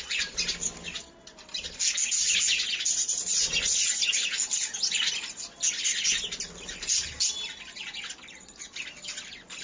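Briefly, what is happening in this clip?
Budgerigars chattering and chirping in a busy stream of rapid high notes, with a few brief pauses.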